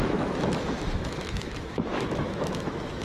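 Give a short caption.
Ground firework fountain burning, a steady hissing spray of sparks with crackle.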